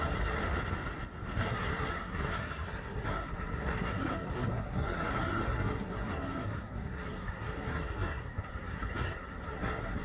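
Wind buffeting the microphone, with the rushing whistle of a D80 dynamic-soaring RC glider flying high-speed loops, swelling and fading about every two seconds as it passes.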